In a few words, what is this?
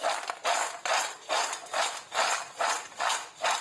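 snacks in bowl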